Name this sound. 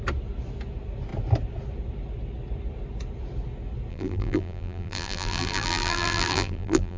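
cordless drill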